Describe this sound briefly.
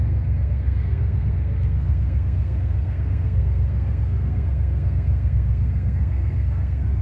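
A steady low rumble, with people talking faintly in the background.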